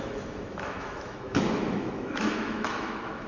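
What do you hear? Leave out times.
Repeated wall-ball shots.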